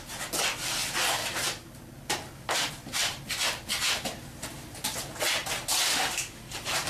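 Shoes scuffing and sliding on a gritty concrete floor during dancing: a rapid, irregular run of short scrapes, loudest a little past the middle.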